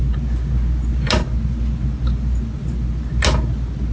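Voltage selector switch of a Heathkit IT-11 capacitor checker clicking into its detents, three sharp clicks at uneven intervals, as the test voltage is stepped up during a capacitor leakage test.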